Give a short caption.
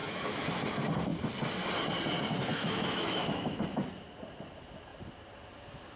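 Class 450 Desiro electric multiple unit running past at close range, its wheels clacking rhythmically over the rails.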